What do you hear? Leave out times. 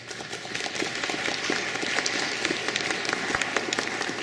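Audience applauding.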